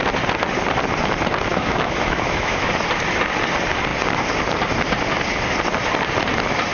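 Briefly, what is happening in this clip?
Ivatt steam locomotive running along the line, heard from the cab side: a steady rush of wind on the microphone over the engine's running noise.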